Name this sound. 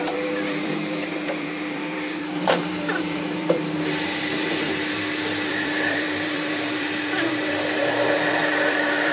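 lathe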